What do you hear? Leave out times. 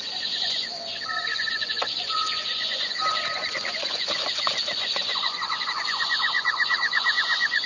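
Forest birds singing, with trills and short whistled notes, over a wood fire crackling and a frying pan of chicken and vegetables sizzling.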